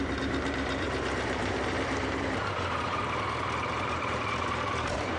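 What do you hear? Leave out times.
Yamaha XJ900 Diversion's air-cooled inline-four engine idling steadily, freshly started after a fuel pump replacement.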